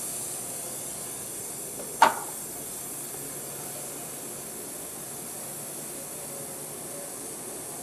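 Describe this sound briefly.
IPG LightWELD XR handheld laser welder fusion welding thin aluminium without filler, making a steady hiss.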